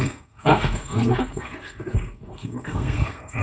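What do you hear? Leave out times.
Boxer dogs play-fighting: dog vocal noises mixed with scuffling come in irregular bursts, separated by short lulls.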